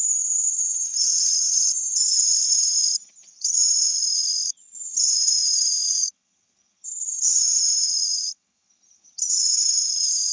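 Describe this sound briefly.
Songbird nestlings begging.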